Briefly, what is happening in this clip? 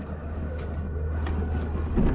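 Onboard sound of a scale RC crawler truck driving: a steady low drone from its electric motor and gear drive that eases off briefly and picks up again, with scattered clicks and knocks from the chassis and tyres.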